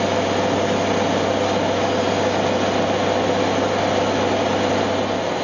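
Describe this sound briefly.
Portable band sawmill's engine running steadily with a constant low hum, while the cutterhead travels back and has its height reset between cuts, not cutting.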